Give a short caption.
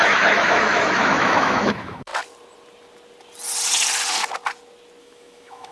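Battery-powered ice auger drilling test holes through about 10 inches of lake ice.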